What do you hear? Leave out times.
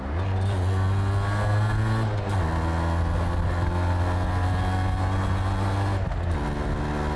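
Suzuki AX100's two-stroke single-cylinder engine and exhaust under way, heard from the rider's seat.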